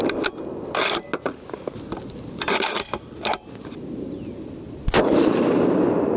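Remington 700 bolt-action 30-06 rifle: the echo of a shot fades, the bolt is worked in a few quick metallic clicks and clacks, then another shot fires about four and a half seconds in, its report echoing and dying away.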